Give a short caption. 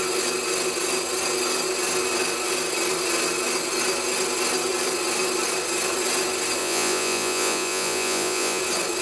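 Wabeco D6000 bench lathe running at constant speed while taking a facing cut across a 250 mm faceplate: a steady machine whine with the noise of the cut, unchanging throughout.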